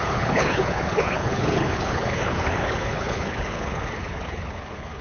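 Road traffic with a city bus and other vehicles passing close by, a steady engine rumble and tyre noise. Two short clicks come about half a second in, and the sound dies away near the end.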